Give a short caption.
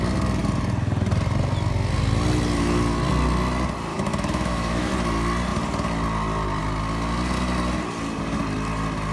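Yamaha RX-100's two-stroke single-cylinder engine running as the motorcycle is ridden, its revs rising and falling over and over with the throttle.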